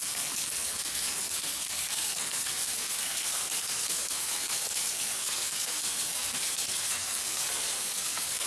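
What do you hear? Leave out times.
A steady, dense patter of volcanic lapilli and ash falling like rain onto cars and pavement, made up of countless small ticks.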